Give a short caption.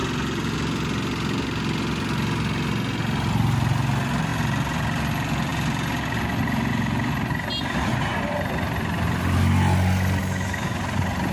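Diesel engine idling steadily.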